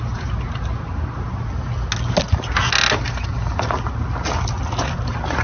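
Rattling and clicking of a horse's harness and buggy fittings as the hitched horse is held back, with one sharp knock a little under two and a half seconds in and a short rush of noise just after.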